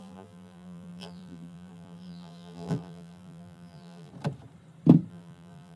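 Sharp clicks of side cutters snipping thin charger wires, four of them, the loudest near the end, over a low steady hum.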